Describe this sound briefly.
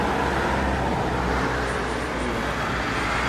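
Road traffic passing.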